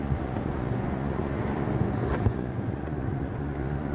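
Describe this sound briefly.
Royal Enfield Interceptor 650's parallel-twin engine running with a steady, low exhaust note, heard from the rider's seat while riding slowly through traffic.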